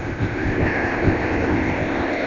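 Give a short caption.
Wind buffeting the microphone of a camera on the move, a continuous low rumble with gusty thumps, over a steady road hiss and faint hum.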